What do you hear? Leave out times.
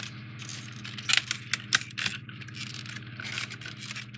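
Hands handling and fitting foam-board 3D puzzle pieces: rustling and scraping with scattered sharp clicks as the parts' tabs are pressed into their slots.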